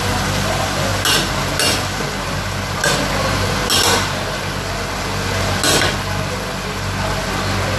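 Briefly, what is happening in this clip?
Large metal spoon knocking and scraping against a stainless steel pan as shredded vegetables are stir-fried and tossed.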